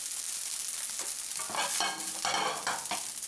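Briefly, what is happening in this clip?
Fried rice sizzling in a nonstick pan as a spatula stirs and tosses it, with louder stirring strokes now and then.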